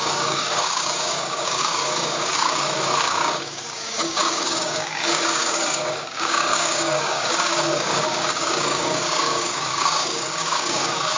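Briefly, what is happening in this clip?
Electric grinder with a 36-grit disc grinding paint off a steel car body panel around a rust hole, down to bare metal: a steady motor whine under the rasp of the disc on the metal.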